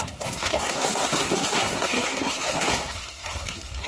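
Water splashing and sloshing as a hand swishes a plastic toy excavator truck back and forth through muddy water to wash it, easing off a little near the end.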